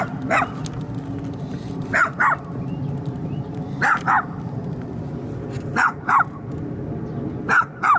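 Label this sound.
dog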